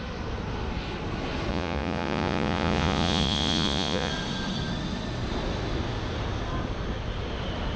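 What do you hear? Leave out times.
Private jet passing low overhead on its landing approach: loud, continuous engine noise whose pitch sweeps as the aircraft goes over.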